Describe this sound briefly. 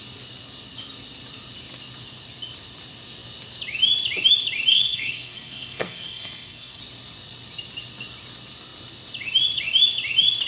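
Background nature ambience.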